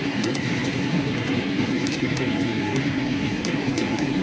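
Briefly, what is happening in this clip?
Steady roar of a jet airliner's engines and rushing air, heard inside the passenger cabin during the climb after takeoff.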